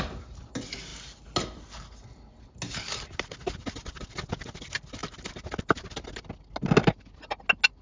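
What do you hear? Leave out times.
A wooden spoon stirs sugar-coated strawberries in a stainless steel saucepan, scraping and knocking irregularly against the pan.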